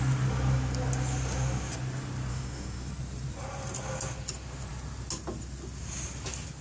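Light metallic clicks and ticks as piston ring expander pliers spread a compression ring and it is worked onto an aluminium piston, with a few sharp clicks in the second half. A low hum drops away about two seconds in.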